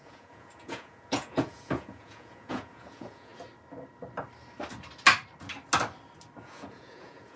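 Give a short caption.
Irregular metal and wood clicks and knocks as a drive centre is fitted into a stopped wood lathe's headstock and a square wooden blank is set between centres.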